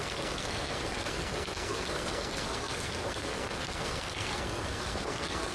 Calle Carreteros, Humanes de Madrid, Madrid, España - Lluvia solitaria (Lonely rain)
Un día lluvioso en uno de los días de confinamiento por COVID 19, puede que la lluvia mas solitaria en mucho tiempo... Captura de sonido con grabadora ZOOM h1n
(A rainy day on one of the days of confinement for COVID 19, may be the loneliest rain in a long time...)Sound capture with ZOOM h1n recorder